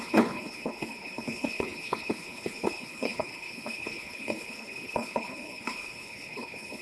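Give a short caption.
Screwdriver turning the cable-clamp screw on a steel electrical box.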